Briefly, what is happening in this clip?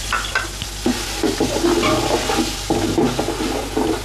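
Wet ground onion, green chilli and mint paste sizzling in hot oil in a large metal pot, with a steel spoon scraping and knocking against the pot as it stirs the paste through the oil.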